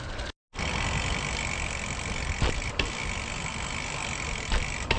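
Gravel bike rolling along a rough trail: steady tyre rumble and wind noise with a few sharp knocks from bumps. The sound cuts out completely for a moment about half a second in.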